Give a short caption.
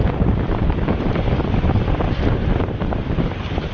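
Loud, irregular wind buffeting on an action camera's microphone, a rumbling rush with no steady tone.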